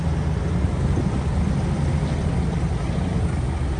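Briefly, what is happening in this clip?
Diesel engines of heavy earthmoving machinery running hard.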